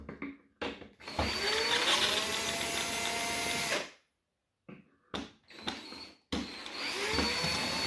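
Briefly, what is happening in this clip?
Cordless drill-driver with a long bit unscrewing screws from deep inside a polystyrene box.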